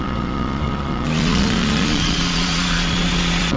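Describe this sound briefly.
Electric jigsaw cutting wooden lattice.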